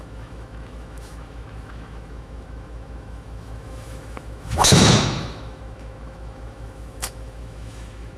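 A golf driver striking a teed ball once, a sharp crack about five seconds in that rings and trails off over about half a second; the golfer puts the shot down to a low strike on the face and a bad swing. A faint tick follows a couple of seconds later.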